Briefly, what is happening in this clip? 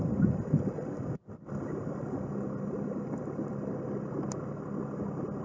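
Small stern-mounted canoe motor running steadily as the canoe moves through the water.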